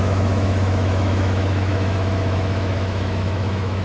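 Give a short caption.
Heavy diesel engine of road-building machinery running steadily with a deep hum.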